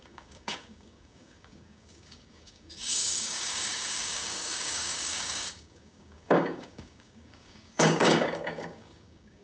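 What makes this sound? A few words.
spray can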